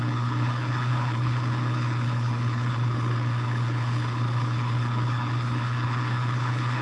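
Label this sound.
vehicle engine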